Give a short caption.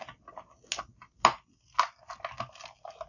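Hard plastic label-printer housing being handled and pulled at by hand: irregular clicks, creaks and crunches of the plastic case.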